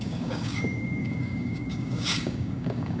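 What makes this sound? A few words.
breathing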